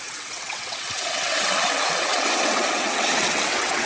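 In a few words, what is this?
sea waves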